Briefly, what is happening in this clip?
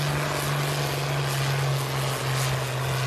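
John Deere diesel farm tractor pulling a weight-transfer sled at full throttle.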